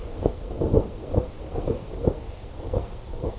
Chapel Fields, Helperthorpe, Malton, UK - distant firework display ...
distant firework display ... with slightly closer tawny owl calling ... xlr SASS on tripod to Zoom F6 ... all sorts of background noise ...